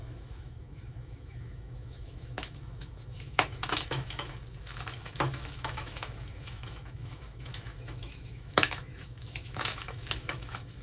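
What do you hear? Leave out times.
Dyed Grit Grip gym chalk blocks soaked in baby oil, crushed and crumbled by hand: irregular crisp crunches and snaps, over a low steady hum.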